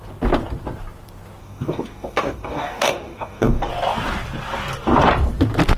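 A sailboat's hardtop bimini being lowered by hand on its lines: a series of knocks and clunks from the top, its hinges and fittings, coming in scattered strokes and bunching together near the end as the top comes down.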